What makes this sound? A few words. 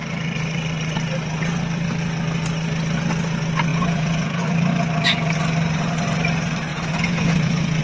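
car engine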